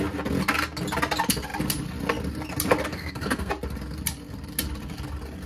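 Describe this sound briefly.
Two Beyblade Burst spinning tops, Lightning Pandora and a Bellfire, whirring and rattling as they spin against the plastic stadium floor, with frequent sharp clicks as they strike each other and the stadium walls; the whirr fades gradually as they lose spin.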